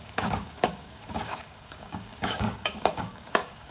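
A metal spoon stirring thick curry masala paste in a pan. It makes a string of irregular scrapes and knocks against the pan over a faint sizzle of frying.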